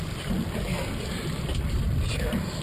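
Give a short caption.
Steady low rumble aboard a small fishing boat at sea, with wind on the microphone.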